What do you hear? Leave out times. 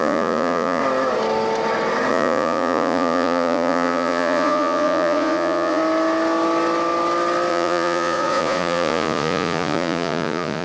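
2005 BMW E46 M3's S54 straight-six, fitted with aftermarket cams, headers and a Magnaflow rear section, running hard on track.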